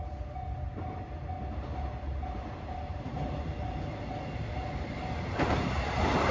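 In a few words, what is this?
train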